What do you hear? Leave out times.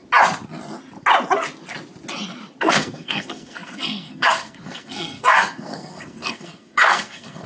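A small Pekingese dog barking excitedly in play at a ball held in its face.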